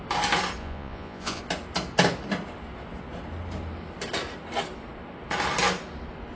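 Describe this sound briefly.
Irregular clicks, knocks and short scrapes of metal and plastic PC parts being handled and fitted together: a vertical GPU mount bracket being test-fitted into a computer case.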